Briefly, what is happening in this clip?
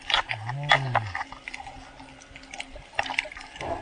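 Muffled underwater sound heard through a submerged camera.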